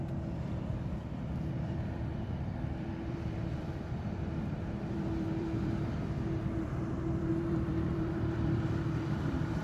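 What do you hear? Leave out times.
A river motor ship's diesel engine running steadily as the ship passes close by.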